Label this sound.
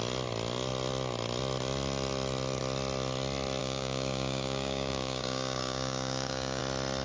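model engine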